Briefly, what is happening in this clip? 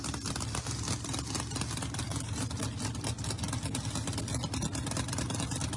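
Drag racing car engine running at idle with a steady low rumble.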